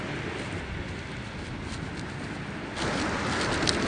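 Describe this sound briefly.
Dry palm fronds and husks crackling and rustling as they are broken up and packed into a fire pit in the sand.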